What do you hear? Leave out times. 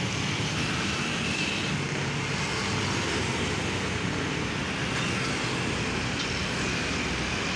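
Steady road traffic close by: motor scooters, cars and trucks passing, engines and tyre noise.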